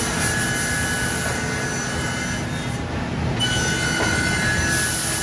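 Woodmaster WM-1625RS5 CNC machining centre running its rotating saw head over a wood panel: a steady mechanical noise with high whining tones that shift slightly about four seconds in.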